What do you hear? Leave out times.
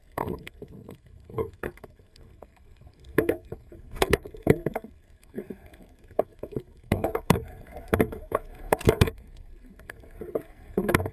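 Underwater sound picked up by a camera in a waterproof housing.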